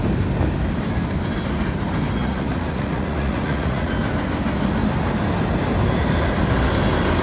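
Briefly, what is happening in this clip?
Freight cars of a Union Pacific manifest train rolling past steadily, steel wheels running on the rails with a continuous low rumble.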